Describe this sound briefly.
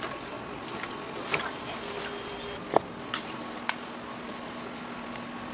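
Eggs being cracked one after another on the rim of a stainless steel pan: irregular sharp taps.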